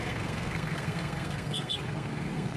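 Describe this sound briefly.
Heavy vehicle's engine running steadily under load, gradually growing louder and rising in pitch.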